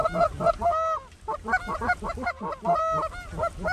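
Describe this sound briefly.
Canada goose honks and clucks in rapid, overlapping succession, a hunter's goose call working an incoming flock.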